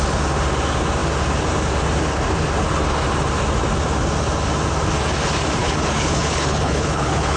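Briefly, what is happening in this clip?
Vehicle engine running at a steady low drone while driving, with an even hiss of tyres on the rain-wet road.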